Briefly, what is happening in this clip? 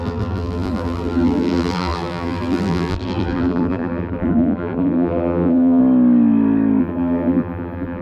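Enduro dirt bike engine running and being revved.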